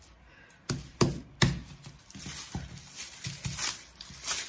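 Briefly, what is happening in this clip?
Plastic cling wrap crinkling and rustling as hands press and pat shortbread dough into a brick on a table, with irregular soft thumps of the dough against the tabletop.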